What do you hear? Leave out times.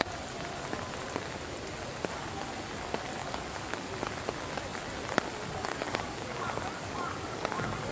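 Steady rain falling on wet rock, with frequent sharp drops striking close by at irregular moments.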